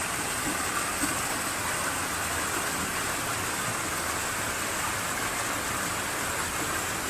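Small mountain stream spilling over rocks in little cascades: a steady rush of running water.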